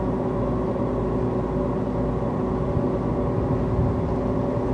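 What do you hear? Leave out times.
Steady drone of a cable ferry's drive machinery under way.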